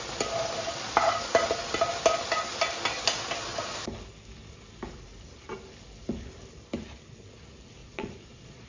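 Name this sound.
frying pan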